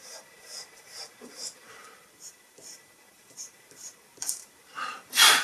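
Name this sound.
pastel on paper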